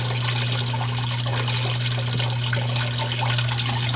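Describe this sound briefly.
Water pouring steadily from a plastic tube into a two-stage stackable ABS plastic sluice box and trickling through it, an unchanging flow. A steady low hum runs beneath it.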